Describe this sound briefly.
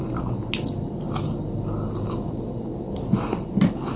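A person biting and chewing a dark chocolate finger bar.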